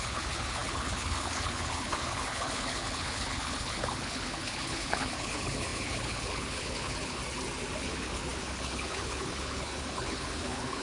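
Small garden stream babbling steadily over rocks.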